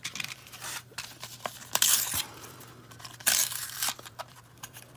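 Thin plastic packaging being handled and torn open, crinkling and tearing in two main bursts about two and three and a half seconds in, with a few light clicks and taps of small plastic pieces.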